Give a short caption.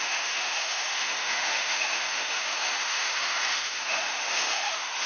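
Mecanum-wheel robot drivebase driving: its electric drive motors and gearboxes whirring steadily, with a faint steady high whine.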